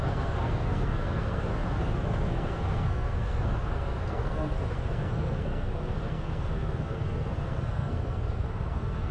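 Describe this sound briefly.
Steady city street traffic, mostly motor scooters running, heard from a vehicle moving along with them.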